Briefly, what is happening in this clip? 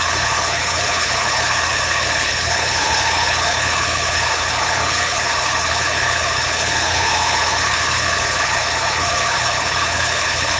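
Atomstack A10 Pro diode laser engraver running while it engraves a ceramic tile: a steady fan whir and hiss over a low hum.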